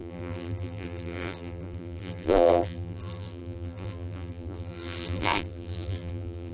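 Plastic clothes hangers clacking against each other and the metal rail as shirts are pushed along a rack: one loud knock about two seconds in and a sharp double click about five seconds in, over a faint low hum.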